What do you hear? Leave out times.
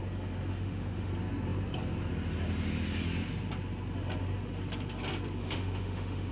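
JCB 3DX backhoe loader's diesel engine running steadily while its backhoe bucket digs through earth and broken concrete, with scattered knocks and scrapes of the bucket against concrete and stone.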